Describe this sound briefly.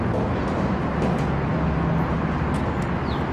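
Steady roadway traffic noise, a low rumble under an even hiss, with a few faint clicks and knocks.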